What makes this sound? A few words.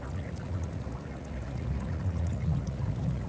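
glacier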